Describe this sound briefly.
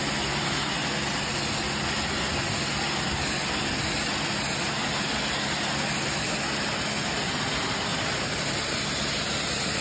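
Pressure-washer lance spraying a high-pressure jet of water onto a dirt bike's frame and engine.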